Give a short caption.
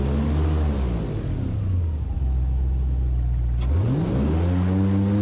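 Airboat's engine and air propeller running loud; the pitch drops early on as the throttle eases, stays low.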